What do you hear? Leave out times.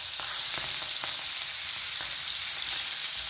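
Fish steaks frying in hot oil in a small pan: a steady, loud sizzle with scattered crackles and pops.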